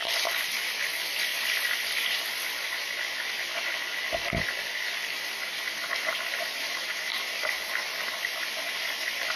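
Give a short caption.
Heavy rain falling: a steady hiss dotted with many sharp ticks of drops striking close by.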